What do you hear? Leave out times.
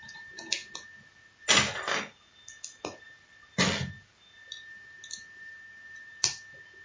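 Plastic K'nex rods and connectors clicking and snapping together by hand, with pieces knocking on a wooden table.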